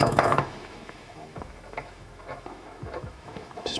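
Small metal handling sounds at a workbench: a clatter as wire scissors are put down near the start, then faint scattered clicks as the cut stainless steel wire is wrapped around its clip.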